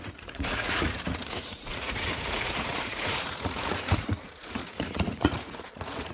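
Hands rummaging through a box of kitchenware: steady crinkling and rustling, with scattered clinks and knocks of items being shifted and two sharper knocks in the second half.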